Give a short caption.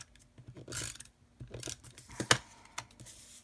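Paper and cardstock pieces being handled, slid and pressed down by hand on a craft mat: scattered rustles and light taps.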